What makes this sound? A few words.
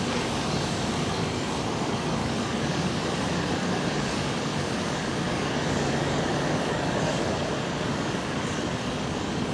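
ambient roar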